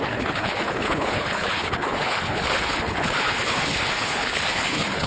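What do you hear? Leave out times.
Steady loud wind rush over a GoPro camera mounted on a Hobbyking Bixler RC model plane in flight, the airflow buffeting the microphone.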